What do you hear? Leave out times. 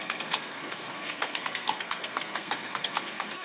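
Typing on a computer keyboard.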